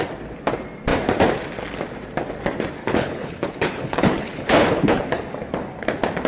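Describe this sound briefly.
New Year fireworks and firecrackers going off without pause: a dense, irregular run of sharp bangs and crackles overlapping one another, with several louder bangs standing out.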